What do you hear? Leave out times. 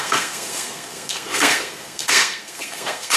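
Cybex Mios stroller seat unit lifted off its frame and clipped back on facing the other way, giving a series of sharp plastic clicks and knocks as it seats and latches into its mounts.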